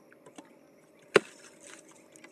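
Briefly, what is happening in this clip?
Fish being worked free of a nylon gill net by hand in a boat: scattered soft rustles and small clicks from the mesh and fish.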